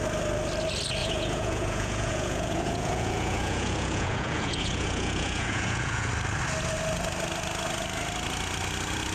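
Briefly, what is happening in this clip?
Go-kart engine running hard, heard onboard, its pitch repeatedly falling and rising again as the kart slows and speeds up.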